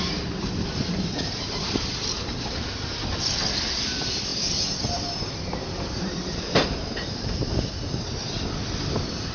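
Freight train of boxcars rolling past: a steady noise of steel wheels running on the rails, with a single sharp clank about two-thirds of the way through.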